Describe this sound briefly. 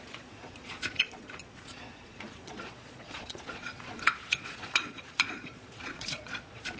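Cutlery and dishes clinking at a dinner table.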